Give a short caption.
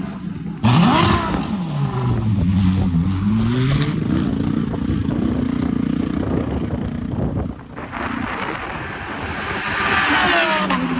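GT3 race cars passing one after another at speed on the straight. Their engines are at high revs, each note falling in pitch as the car goes by, with quick breaks at the gear changes.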